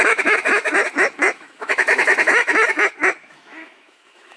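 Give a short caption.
Waterfowl calls blown from the blind to work a flock of ducks overhead.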